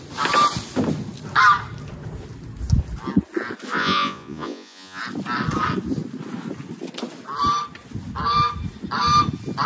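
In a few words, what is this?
animal calls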